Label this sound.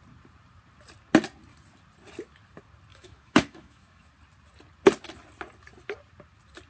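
water bottle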